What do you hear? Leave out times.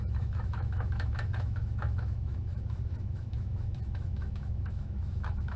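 Paint being stirred in a small cup: quick scraping strokes of the stirrer against the cup, in two spells, over a steady low hum.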